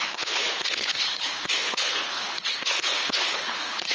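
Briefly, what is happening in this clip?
1.3G display fireworks going off.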